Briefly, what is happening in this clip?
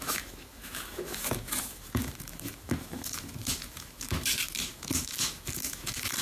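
Packaging being worked open by hand: irregular crinkling, rustling and tearing.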